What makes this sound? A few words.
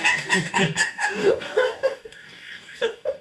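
laughter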